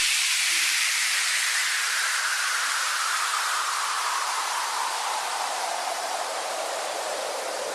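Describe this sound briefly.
A DJ white-noise sweep falling slowly and steadily in pitch, the closing effect of a dance remix.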